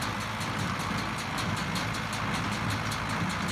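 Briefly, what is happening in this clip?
Ford 7000 tractor's four-cylinder diesel engine running steadily as it pulls a Massey Ferguson 124 square baler through the hay, with the baler working behind it.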